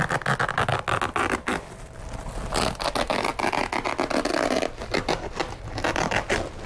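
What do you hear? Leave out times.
Woven plastic sack wrapping rustling and scraping as it is pulled and worked back off a bale of bedsheets packed against cardboard.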